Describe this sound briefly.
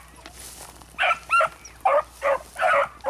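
Hunting beagles giving tongue while running a scent line.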